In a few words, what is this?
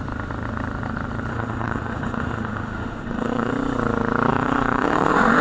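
ATV engine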